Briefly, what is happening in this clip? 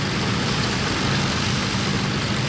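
Vintage Allis-Chalmers self-propelled combine running steadily while harvesting: a constant engine hum under the rush of its threshing machinery.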